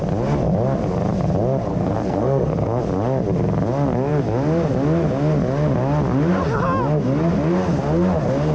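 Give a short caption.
Kawasaki JS550SX stand-up jet ski's two-stroke engine running hard through a Coffman's half-pipe exhaust.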